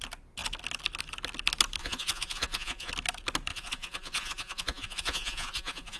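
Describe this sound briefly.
Typing on a Cooler Master Masterkeys Pro L mechanical keyboard with Cherry MX Speed Silver linear switches.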